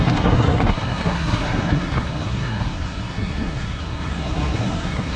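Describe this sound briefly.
Wind buffeting the camera microphone on a moving motorcycle, over the steady running of a Honda CD125T's small parallel-twin engine.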